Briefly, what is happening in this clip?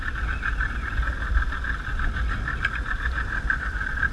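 Outboard motor running at low trolling speed, a steady hum with a low rumble underneath.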